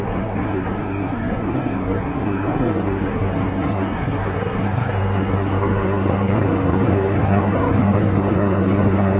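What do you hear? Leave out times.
Helicopter flying over.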